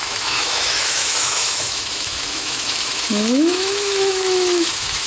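Fried yellow noodles sizzling faintly in a wok. Midway, a person's drawn-out hum rises in pitch and then holds for about a second and a half.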